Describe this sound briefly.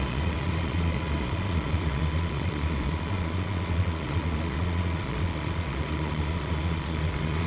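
2004 Trane 80,000 BTU gas furnace running with its burners lit and blower on: a steady low rumble with a thin steady hum.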